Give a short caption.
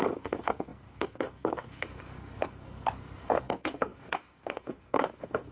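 Hockey stick blade and puck clacking on a plastic shooting pad: irregular sharp clacks of stickhandling taps and shots, some in quick runs and some single.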